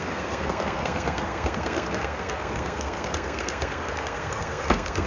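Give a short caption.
Model freight train rolling past close by on layout track.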